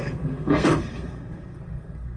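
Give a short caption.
Portable washing machine running with a faint low hum and a few short knocks and clicks.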